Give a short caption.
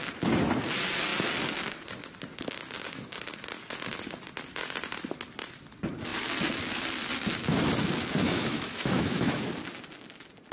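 Fireworks.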